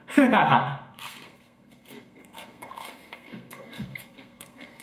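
Crunchy chewing of a deep-fried breaded chicken strip: a run of small crisp crunches from the breading. A short vocal exclamation comes about half a second in and is the loudest sound.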